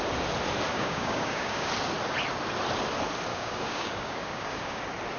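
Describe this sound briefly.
Sea surf breaking against a rocky reef shore and washing over the rocks, a steady rush of waves.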